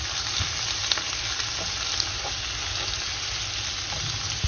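Beef liver and onions frying in a non-stick pan with a steady sizzle, a little water just added to the hot oil, while a wooden spoon stirs the pieces with a few faint scrapes and taps.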